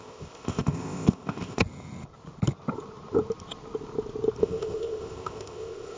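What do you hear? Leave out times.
Short-finned pilot whales calling underwater: many short calls that bend up and down in pitch, heard muffled through the water.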